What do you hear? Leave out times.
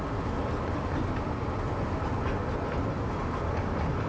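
Miniature park train running steadily along its track, heard from an open-sided passenger car: a continuous rumble and rattle of the cars on the rails, with a few faint ticks.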